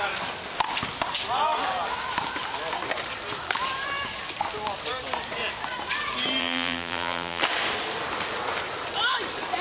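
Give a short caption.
One-wall handball rally: irregular sharp smacks of the small rubber ball struck by gloved hands and hitting the concrete wall, with players' voices calling out.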